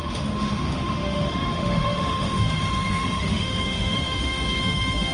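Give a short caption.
ScotRail Class 385 electric multiple unit moving slowly along the platform: a low rumble of wheels on rail with a steady high whine from its electric traction equipment.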